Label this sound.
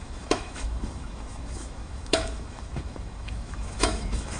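metal clink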